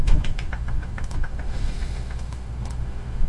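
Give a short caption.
Computer keyboard and mouse clicking.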